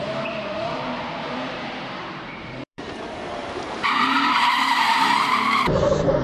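Tyres spinning and screeching in burnouts, heard as a string of short clips joined by abrupt cuts, with a brief dropout about two and a half seconds in.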